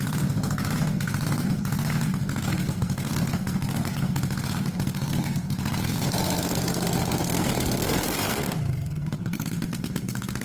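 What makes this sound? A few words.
engine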